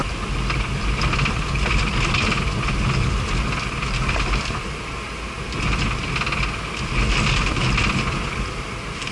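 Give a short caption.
Low rumble of a car driving slowly in town and gathering speed, picked up by a camera on the dashboard, with scattered light knocks and rattles.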